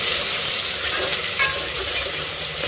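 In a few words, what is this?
frying onions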